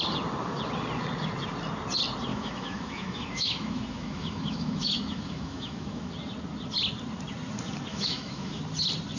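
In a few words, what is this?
songbird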